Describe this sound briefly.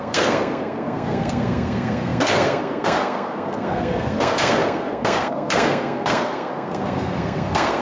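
A rapid, irregular string of handgun shots echoing in an indoor shooting range, more than twenty in all, including a revolver firing; the count is too many for one six-shot revolver, so other lanes are firing too.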